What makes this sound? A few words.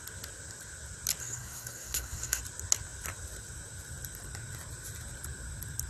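knife scraping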